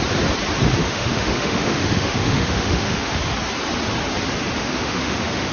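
Strong wind rushing through the trees as a steady hiss, with low gusts buffeting the microphone in the first second or so before it settles to a steadier rush.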